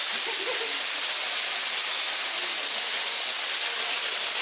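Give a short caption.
Artificial waterfall in an indoor rainforest exhibit, water falling over rocks in a steady, loud, even rush.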